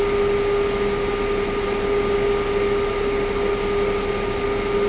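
Steady electrical hum from bench equipment: a constant buzzing tone with a fainter higher whine above it, unchanging throughout.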